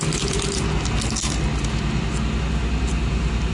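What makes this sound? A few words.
plastic bag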